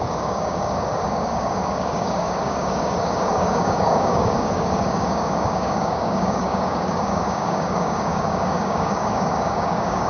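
Insects chirring steadily in a high, continuous band that breaks off briefly a few times, over a steady low rumble.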